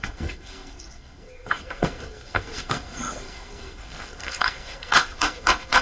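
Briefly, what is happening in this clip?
Hand tools being handled: scattered faint knocks and clicks.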